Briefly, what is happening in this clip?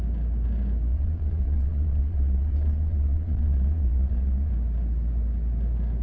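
Interior running sound of an E217-series electric train's Green Car slowing into a station.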